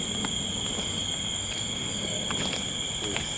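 Crickets trilling in a steady, unbroken high-pitched drone, with a few faint clicks.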